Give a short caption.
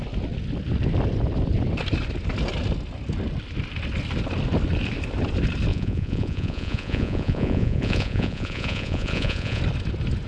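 Hardtail cross-country mountain bike descending a dirt trail: a continuous rumble of wind on the microphone and tyres on dirt, with many short knocks and rattles from the bike over bumps.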